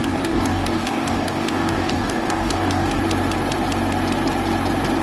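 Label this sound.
lathe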